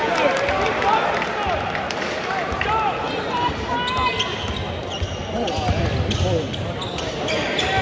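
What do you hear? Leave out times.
Basketball being dribbled on a hardwood court, with repeated short bounces echoing in a large arena, mixed with scattered shouts and chatter from players and spectators.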